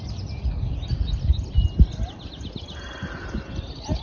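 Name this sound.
birds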